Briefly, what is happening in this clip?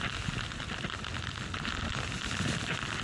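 Steady hiss and crackle of deep powder snow spraying as a rider descends through it.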